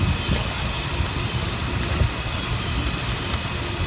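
Steady, high-pitched insect chorus with a fine, rapid pulse, with a faint low rumble underneath.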